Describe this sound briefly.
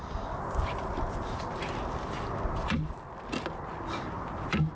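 Steel crowbar striking and levering against limestone rocks.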